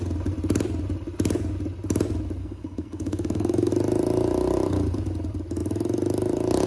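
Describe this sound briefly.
Suzuki DR-Z125's single-cylinder four-stroke engine running with no muffler, just the bare header pipe. It idles steadily.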